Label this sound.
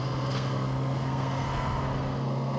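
engine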